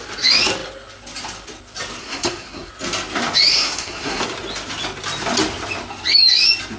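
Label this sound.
finch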